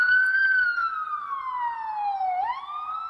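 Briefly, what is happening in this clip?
A boy imitating a police siren with his voice: a long wail that rises and falls slowly in pitch over several sweeps.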